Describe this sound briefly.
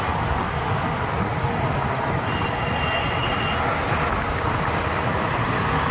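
Steady road and traffic noise with wind rush while travelling along a busy road.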